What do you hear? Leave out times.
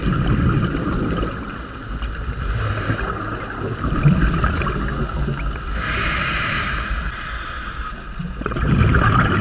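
Scuba regulator breathing heard underwater: a hiss on each inhale.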